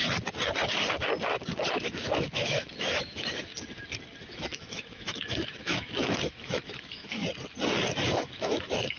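Wind buffeting and rubbing on the microphone of a phone carried on a moving e-bike, in irregular gusts. It is loud at first, quieter in the middle and picks up again near the end.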